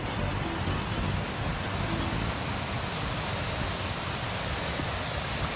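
Waterfall rushing, a steady even hiss of falling water.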